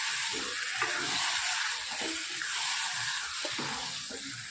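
Undhiyu (Gujarati mixed-vegetable stew) sizzling and bubbling in oil in a pan while a spoon stirs it, scraping and knocking irregularly against the pan.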